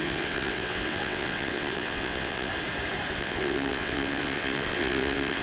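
Anycubic Kobra 2 Neo 3D printer printing: its stepper motors sing in short steady tones that jump in pitch as the print head and bed move. Underneath runs the steady whir of its cooling fans with a faint high whistle.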